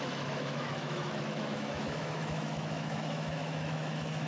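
Ride-on mower's engine running steadily close by: a low, even drone that grows stronger about two seconds in.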